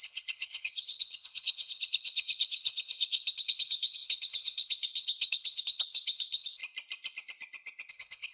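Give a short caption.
Lovebird ngekek: a long, unbroken chatter of rapid, high, harsh notes with no pause, the continuous 'konslet' style prized by keepers.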